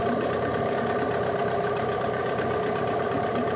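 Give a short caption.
Yamaha 8 hp two-stroke outboard motor running steadily at a constant speed.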